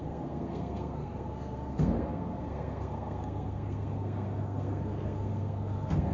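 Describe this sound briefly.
Polytex automated towel-dispensing machine working after a card is presented: a steady mechanical hum.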